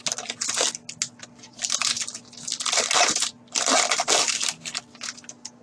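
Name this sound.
foil wrapper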